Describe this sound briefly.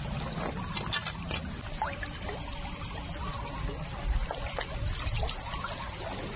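Shallow rocky stream running steadily.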